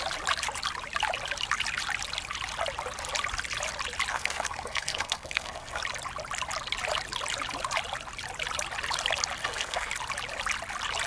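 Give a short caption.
Small mountain stream running down a short cascade over rocks into a pool: a steady, unbroken splashing and trickling of water.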